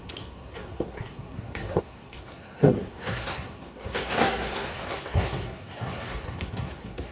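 Cavalier King Charles Spaniel puppies scuffling in play on a tile floor: claws clicking and scrabbling and plush toys being tugged, in irregular bursts that grow busier around the middle.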